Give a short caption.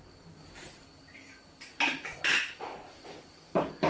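Handling noises: a series of short knocks and rustles, roughly in pairs, as a phone and a water bottle are handled on a wooden floor.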